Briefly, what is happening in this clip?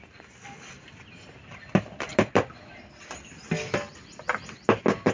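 About a dozen sharp taps and knocks.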